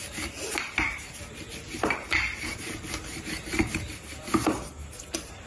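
Wooden rolling pin rolling out a round of kachori dough on a tabletop: a low rubbing roll with several sharp knocks scattered through it.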